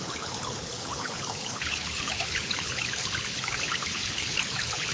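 Shallow, clear stream water trickling and babbling over rocks: a steady rush with many small splashes and drips. The water sound shifts about two seconds in.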